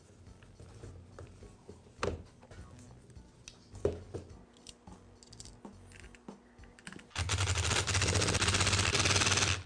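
Plastic tool housing clicking and knocking a few times as it is pressed into place, then a power-tool motor running loudly for about two and a half seconds and cutting off suddenly.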